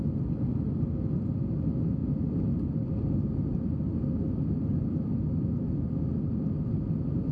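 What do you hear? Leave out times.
Steady cabin noise of a jet airliner climbing after takeoff: a deep, even rumble of engines and rushing air with a faint steady hum on top.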